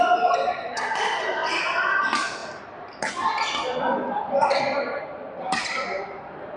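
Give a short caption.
Doubles badminton rally.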